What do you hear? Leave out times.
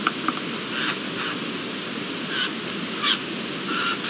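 Eurasian jays, a family with juveniles, giving short harsh calls again and again over a steady low background noise.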